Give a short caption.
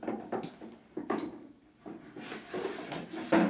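Bamboo drawer being fitted into a wooden cart: the drawer slides and scrapes along its wooden runners with irregular wood-on-wood knocks.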